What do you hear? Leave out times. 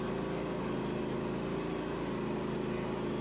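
Norwood HD38 portable band sawmill running steadily under load as its band blade cuts lengthwise through a walnut log: a loud, even engine note with the hiss of the cut.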